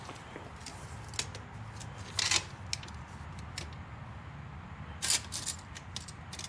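Handling noises from work on a mower: a scatter of short clicks and scrapes, the loudest about two and a half seconds in and a cluster a little after five seconds, over a low steady hum.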